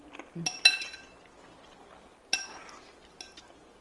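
Fork clinking against a ceramic pasta bowl while spaghetti is twirled and lifted: three sharp, ringing clinks, the loudest about a second in, another about two and a half seconds in, and a lighter one near the end.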